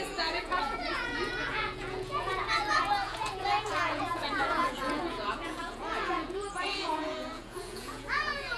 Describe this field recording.
In the morning shortly before noon at a kindergarden. Kids gathering in a row while others play in the sand outside. A group leaving for lunch waving good bye. soundmap d - social ambiences and topographic field recordings